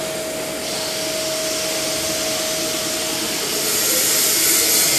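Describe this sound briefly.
TIG welding on 2-inch stainless-steel pipe: a steady hiss of the arc and gas with a constant whine.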